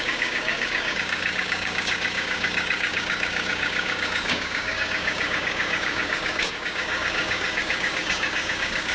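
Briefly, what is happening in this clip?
Stationary engine running steadily with an even, fast knocking beat, driving a band saw through V-belts.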